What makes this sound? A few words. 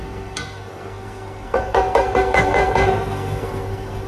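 wooden spoon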